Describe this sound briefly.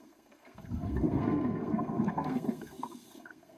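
A diver breathing underwater through a scuba regulator.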